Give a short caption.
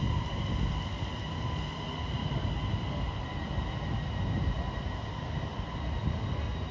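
Parked electric passenger train at a platform: a steady whine in several high tones over a low, uneven rumble.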